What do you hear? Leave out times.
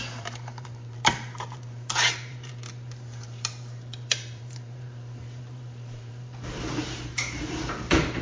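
Metal cookware and utensils clinking and knocking as they are handled and set down: scattered sharp clinks.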